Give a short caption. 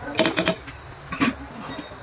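Sharp clinks and taps of a steel plate and utensils against a metal cooking pot as rice is layered and spread.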